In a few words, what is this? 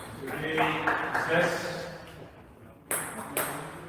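table tennis ball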